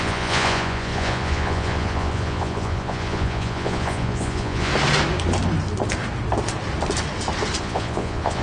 weinbergsweg, wind
17.03.2009 20:25 wind in der fassadenabdeckung am gegenüber liegenden haus, blätter, schritte // wind in the facade coverage, leaves, steps
Berlin, Germany, 17 March 2009